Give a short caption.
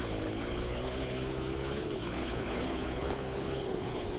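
Kawasaki KLX110 pit bike's small four-stroke single-cylinder engine, heard from on board while riding, revving up and falling back over and over as the throttle is worked.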